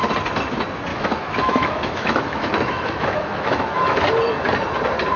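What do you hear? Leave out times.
Amusement-park miniature train running along its track in open carriages, its wheels clattering over the rails with brief squeals now and then.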